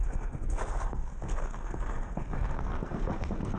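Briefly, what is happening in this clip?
Irregular rapid pops and clicks of paintball markers firing, mixed with a running player's footsteps and gear knocking, over a low wind rumble on the helmet-mounted camera.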